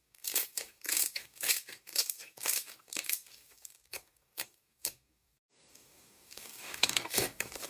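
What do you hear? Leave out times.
Hands squeezing and pressing slime, giving sharp pops and crackles.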